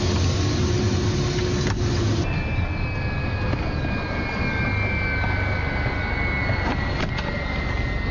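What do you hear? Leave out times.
A landed helicopter's turbine engines winding down: a whine that falls slowly and steadily in pitch over a low rumble, with a few sharp clicks.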